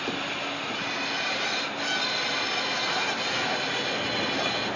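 Open-sided, rubber-tyred resort tram moving slowly, its running noise a steady, even rattling hum.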